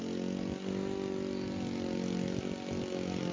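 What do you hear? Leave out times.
Honda walk-behind lawn mower's single-cylinder four-stroke engine running at a steady pitch while cutting overgrown grass.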